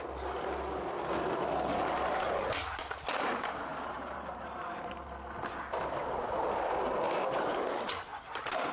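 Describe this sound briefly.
Skateboard wheels rolling over rough asphalt: a steady grinding roll that swells and fades, broken by a few sharp clacks of the board.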